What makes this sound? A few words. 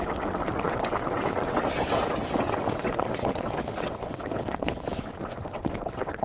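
boiling curry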